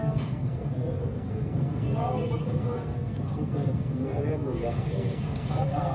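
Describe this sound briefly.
Busy eatery ambience: indistinct background chatter from several people over a steady low hum, with scattered short clicks.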